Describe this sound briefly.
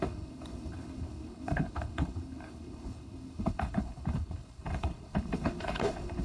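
Irregular clicks and rattles of plastic Nerf Modulus blaster parts being handled and fitted together.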